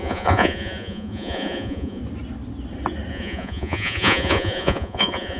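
Metal nut drivers clinking against each other on a wooden bench as they are handled: one sharp ringing clink at the start, a few lighter clicks and knocks just after, then soft handling noise and one more click near the end.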